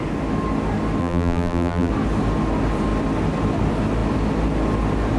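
Street traffic noise, with a truck's engine running close by as a steady low hum.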